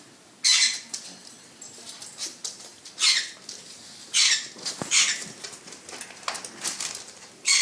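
Macaw making five short, hissy, raspy noises at uneven intervals, with faint clicks and scratches in between.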